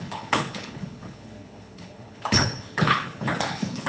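Table tennis ball clicking off bats and table. There are a couple of single clicks near the start, then a rally begins about halfway through, with hits coming about twice a second.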